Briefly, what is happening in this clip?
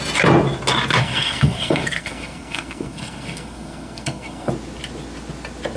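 Utility knife drawn repeatedly along a metal square, scoring and cutting a flattened plastic windshield-washer jug. Irregular scraping strokes, with sharp ticks as the blade and square shift on the plastic.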